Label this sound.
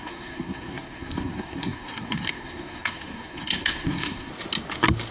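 grass fire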